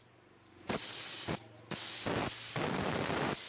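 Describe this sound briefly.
Anest Iwata W-50-124BPG mini spray gun hissing steadily with compressed air as its trigger is worked.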